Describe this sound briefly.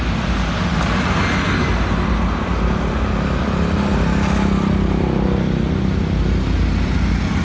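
Road traffic on a wide city road: motorcycles and scooters, with the odd car, passing one after another over a steady low engine rumble.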